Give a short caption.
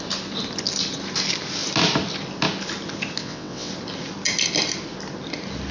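Close-up eating sounds as spicy chicken adobo and rice are eaten by hand: chewing and mouth smacking, with scattered short clicks and taps of fingers and food against the plate.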